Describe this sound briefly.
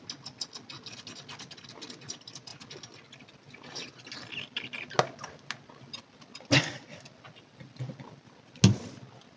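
Ginger kitten suckling from a small nursing bottle of milk replacement.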